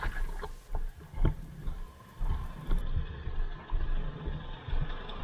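A few sharp knocks and clatters, then, after a cut, footsteps crunching in snow with uneven low thuds over a steady low rumble.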